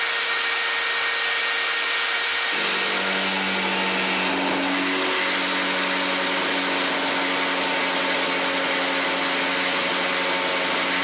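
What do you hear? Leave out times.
Electric router in a homemade router table running steadily with a high whine while a pine board is fed across the cutter.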